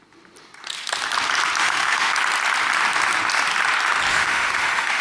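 Audience applauding, starting about a second in after a brief hush and going on at an even level.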